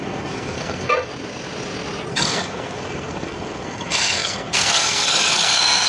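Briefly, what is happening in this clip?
Hand-held electric drill running against a diesel engine cylinder head to clean it.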